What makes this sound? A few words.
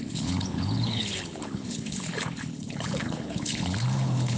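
bird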